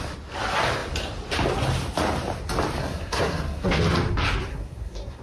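A run of soft knocks and scuffs, roughly two a second and unevenly spaced: handling or movement noise.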